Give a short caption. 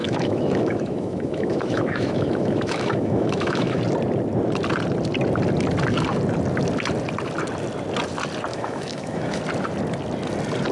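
Wet mud squelching and sucking in irregular bursts of small pops as a person crawls and kneels through soft tidal mud, over a steady rumble of wind on the microphone.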